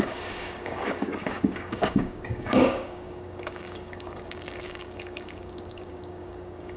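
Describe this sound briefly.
Metal kitchen tongs clicking and sauce-coated fettuccine squelching wetly as it is lifted and tossed.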